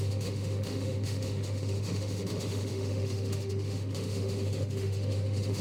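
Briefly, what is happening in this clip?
Steady, unbroken low engine drone of a running motor vehicle, with no change in pitch.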